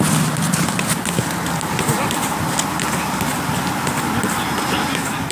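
Irregular sharp knocks of feet touching and passing a football, over a steady background murmur. The sound cuts off abruptly near the end.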